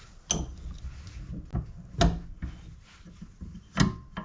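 Steel M1917 rifle buttplate knocking and clinking against a bench vise as it is handled: three loud sharp knocks about a second and a half to two seconds apart, with lighter clicks and rattles between.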